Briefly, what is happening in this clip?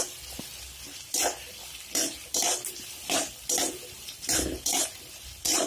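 Spatula scraping round a metal kadai, tossing diced carrots and green beans lightly frying in ghee and oil.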